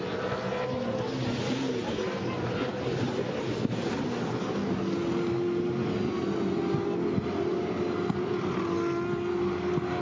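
Several V8 Supercar race cars running at racing speed, their V8 engine notes rising and falling through the first half, then one steadier engine note held from about halfway.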